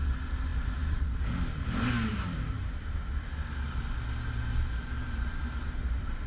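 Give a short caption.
Suzuki V-Strom 650's V-twin engine running under a continuous low rumble as the motorcycle rides through a road tunnel inside a cave.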